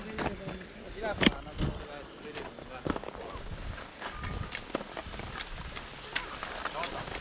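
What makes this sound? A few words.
voices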